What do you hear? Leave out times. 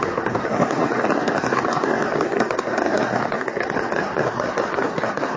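Scattered sharp pops of skirmish-game guns firing across the field, single shots and quick strings.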